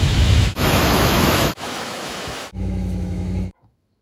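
Loud wind and surf noise on a beach, the even rush of wind on the microphone and waves, cut off abruptly into further short noisy snippets about once a second. A steady low hum follows, and the sound stops dead near the end.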